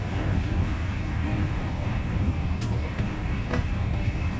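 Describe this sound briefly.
Intercity passenger train running along the line, heard from inside the driver's cab: a steady low rumble with scattered sharp clicks.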